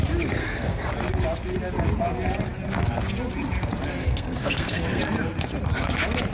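A soccer ball being kicked and bouncing on a hard court, several sharp knocks over the stretch, among players' shouting voices and running footsteps.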